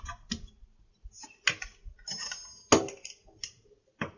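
Plastic motorcycle side cover being pressed and worked onto its mounts: scattered, irregular clicks and knocks of plastic against the frame, the loudest about three seconds in.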